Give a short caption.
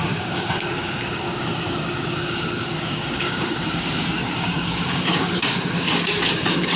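Sany SY215C hydraulic excavator's diesel engine running steadily under load.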